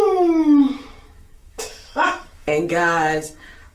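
A woman's wordless vocal sounds: a long cry that falls steadily in pitch over the first second, then a short voiced sound and a held low hum near the end.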